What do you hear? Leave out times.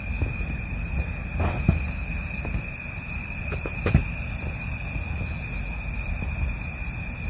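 Steady chorus of night insects singing in several high pitches at once, with scattered short knocks and clicks.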